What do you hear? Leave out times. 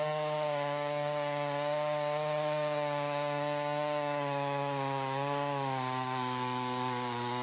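Husqvarna 440e 40 cc two-stroke chainsaw held at full throttle while cutting through a log. The engine note holds steady under load.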